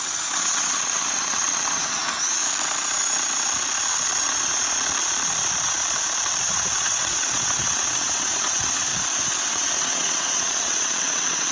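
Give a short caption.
Cordless electric chainsaw running steadily as it cuts through a round wooden fence post.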